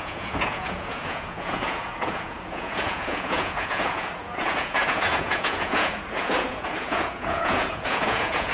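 Passenger train rolling slowly through station yard tracks, heard beside an open carriage window: the wheels clack irregularly over rail joints and switches, more often and louder from about halfway through.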